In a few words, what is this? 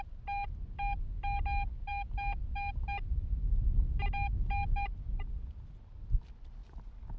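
metal detector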